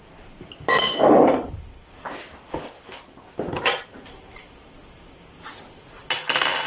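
Kitchenware clattering on a counter: a metal serving spoon clinking against a glass bowl and plate, and a stainless steel bowl set down. It comes in three bursts, about half a second in, around three and a half seconds in and near the end.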